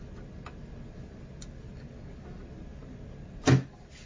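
Hands working a fabric mask into place at a sewing machine, with a few faint ticks, then a single sharp clack near the end. The machine is not yet sewing.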